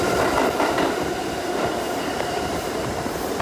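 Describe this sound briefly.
NYC Subway 1 train running through the tunnel, heard from inside the car.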